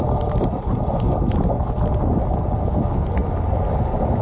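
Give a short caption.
Automatic car wash heard from a camera on the car.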